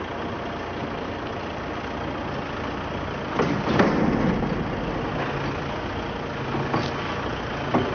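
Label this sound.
forklift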